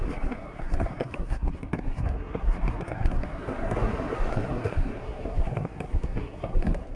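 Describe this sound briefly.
Footsteps of a person walking on wet beach sand, a run of soft thuds over a steady low rumble and a wash of beach noise.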